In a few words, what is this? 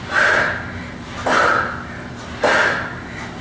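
breathing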